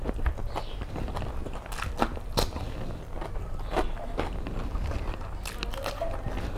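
Close-miked eating sounds: chewing and mouth smacking with irregular wet clicks and crunches, a sharper crunch about two and a half seconds in.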